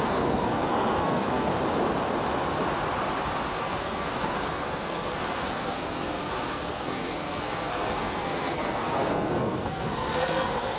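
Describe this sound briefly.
Racing go-kart's small single-cylinder engine running at speed, heard from the driver's seat, its pitch drifting up and down through the corners over constant rushing wind noise.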